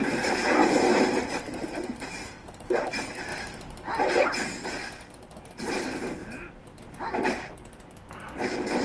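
Computer keyboard keys being pressed in rapid bursts while gaming, a flurry of clicking about every second or two with short lulls between.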